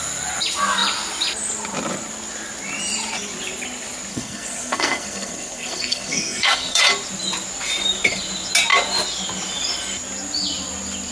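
Clay cookware and a serving spoon knocking and clinking while jackfruit pieces are moved from a clay bowl into a cloth-lined clay pot, with a few sharp knocks near the middle. A steady high insect drone runs underneath.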